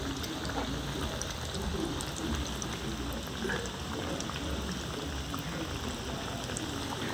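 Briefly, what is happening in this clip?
Breaded shrimp frying in a pan of hot oil: a steady sizzling crackle, with a few sharper clicks and pops.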